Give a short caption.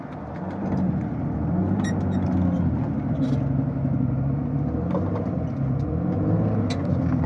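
Engine of a tracked armored combat vehicle running.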